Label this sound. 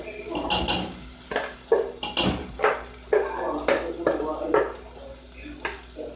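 blender jar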